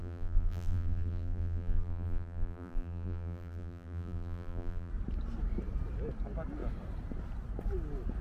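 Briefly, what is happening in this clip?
Outdoor ambience: distant, indistinct voices of passersby over a steady low rumble.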